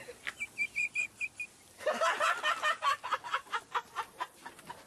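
A small bird chirps a quick run of six or seven short, high notes about a second in. Then, from about two seconds in, people laugh hard in rapid bursts.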